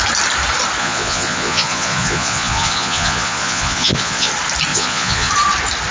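Heavy rain falling steadily onto a wet concrete terrace and potted plants: an even hiss with many close drops ticking, one sharper tick about three and a half seconds in.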